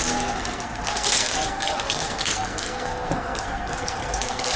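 Bowman baseball card packs being ripped open and handled by hand: wrappers crinkling and tearing and cards rustling, in several short bursts, the loudest near the end.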